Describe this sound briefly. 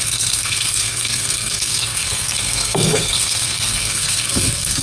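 Diced sweet potatoes sautéing in butter in a pan: a steady sizzle.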